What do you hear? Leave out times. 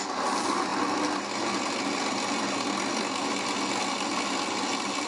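Drill press motor running steadily while a small drill cuts a 1/16-inch cross hole through a free-cutting mild steel (EN1A) axle.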